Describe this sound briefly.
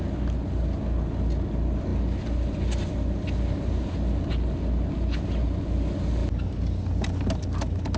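Tour boat's engine running, heard from on board.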